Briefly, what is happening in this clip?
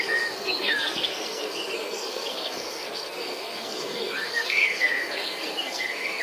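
A chorus of many small birds chirping and whistling over a steady, high insect trill.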